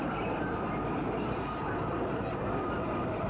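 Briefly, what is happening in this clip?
Komatsu PC220 crawler excavator travelling on its steel tracks: continuous clanking and squealing of the track links, with the diesel engine running underneath and a high tone coming and going.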